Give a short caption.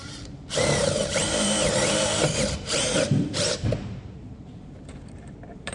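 Makita TD002G 40V XGT brushless impact driver driving hex washer-head screws into galvanised steel sheet.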